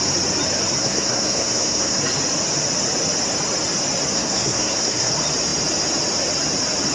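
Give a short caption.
Steady high-pitched chorus of insects such as crickets.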